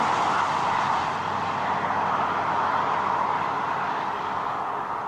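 Steady rain: an even rushing hiss that slowly fades.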